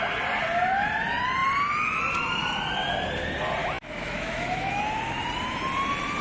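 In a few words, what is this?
siren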